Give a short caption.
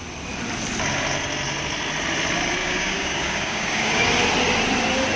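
Heavy vehicle engine running and speeding up over steady road noise.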